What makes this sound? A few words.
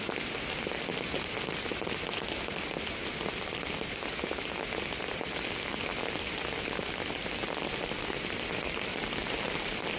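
rain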